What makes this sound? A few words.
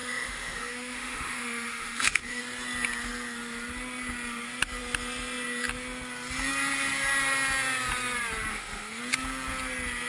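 snowmobile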